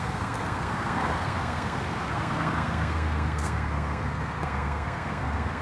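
Steady motor-vehicle traffic noise, a continuous rush with a low engine hum that swells in the middle, and a few faint clicks.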